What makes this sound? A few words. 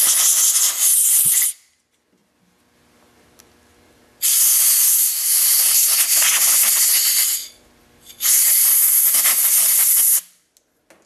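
compressed air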